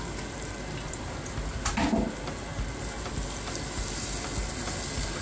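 Oil sizzling steadily in a pot as diced peppers and onions fry, with a short knock about one and a half seconds in.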